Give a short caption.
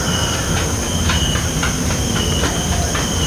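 Insects chirping in a steady repeating pulse over a constant high insect drone.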